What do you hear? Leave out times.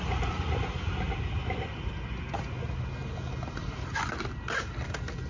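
Skateboard wheels rolling on a concrete bowl with a steady low rumble.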